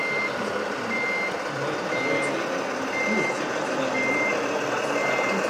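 Reversing beeper from an RC construction truck's sound system, about one steady high beep a second, over a constant noisy background.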